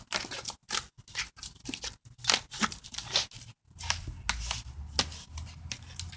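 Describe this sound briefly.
Dog hanging from and tugging on a frayed, knotted rope in its jaws: irregular crackling, tearing and snapping sounds from the rope as it is chewed and strained.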